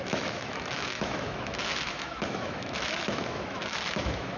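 Aerial firework shells bursting overhead: five sharp bangs, about one a second, over a steady noisy background.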